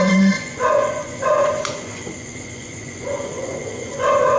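A dog barking, four short barks with pauses between them. A steady electric hum, typical of a transformer soldering gun, sounds in the first half second.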